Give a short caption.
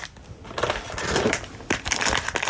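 Foil-plastic wrapper of a Panini Mosaic football card cello pack crinkling and tearing as it is pulled open by hand, in several bursts with a few sharp clicks in between.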